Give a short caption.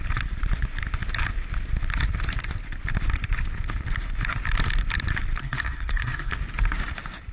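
Mountain bike rolling fast over a gravel and dirt trail: tyre noise on loose stones with constant rattling and knocking of the bike over the rough surface, mixed with wind on the microphone.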